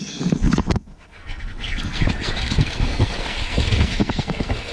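Baitcasting reel cranked while a hooked bass is reeled in, with rod and reel handling noise. From about one and a half seconds in there is a dense, irregular run of rattles and knocks.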